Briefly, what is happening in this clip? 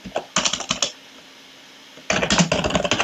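Computer keyboard typing shell commands.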